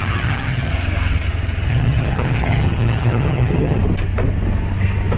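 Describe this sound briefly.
Vehicle driving slowly over a rough dirt-and-gravel trail.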